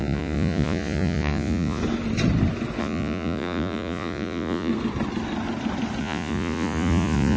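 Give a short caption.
Wind rumbling on the microphone over surf washing up the beach, with a faint low hum from a tractor engine.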